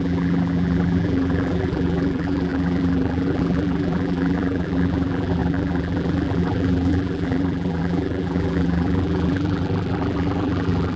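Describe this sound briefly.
Honda HRR216 self-propelled lawn mower's single-cylinder four-stroke engine running steadily while cutting grass.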